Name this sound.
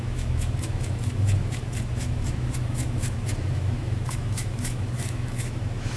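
scraping tool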